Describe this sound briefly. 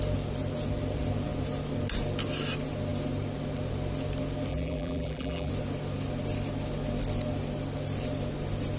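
Knitting needles clicking faintly as stitches are worked.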